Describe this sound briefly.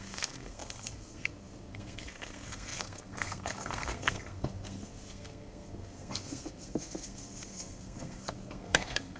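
Clear plastic binder sleeve pages crinkling and rustling as trading cards are handled and slid into their pockets, with scattered small clicks and taps, over a faint steady low hum.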